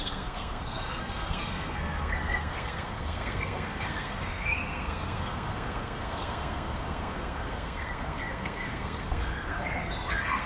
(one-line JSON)
{"title": "Beselich, Niedertiefenbach - quiet village ambience", "date": "2014-04-22 16:30:00", "description": "a well know place from long ago. villages's ambience, afternoon in spring, from slightly above.\n(Sony PCM D50, Primo EM172)", "latitude": "50.44", "longitude": "8.13", "altitude": "203", "timezone": "Europe/Berlin"}